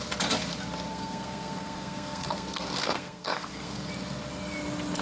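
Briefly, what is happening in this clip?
Kobelco SK130 hydraulic excavator's diesel engine running steadily while its Dymax 12-inch tree shear cuts eucalyptus trunks: repeated sharp cracks and splintering of wood, several times in clusters, as the trees are sheared and felled.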